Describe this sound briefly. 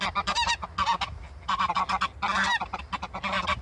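A group of white domestic geese honking and cackling in quick, overlapping calls.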